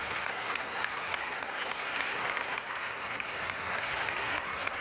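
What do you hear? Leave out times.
Audience applauding.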